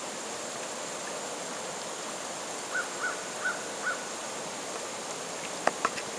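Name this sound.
fish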